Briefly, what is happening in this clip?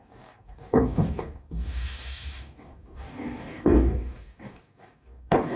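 Plywood boards being handled on a wooden work table: rubbing and sliding of wood on wood, with a few sharp knocks as boards are set down.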